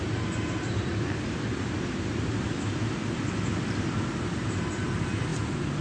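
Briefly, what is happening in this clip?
Steady low rumble of outdoor traffic noise, with wind buffeting the microphone and no single sound standing out.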